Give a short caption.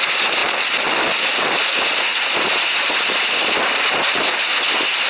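Steady rushing wind noise on the microphone of a camera inside a high-altitude balloon's payload box in flight, with a faint, steady high tone underneath.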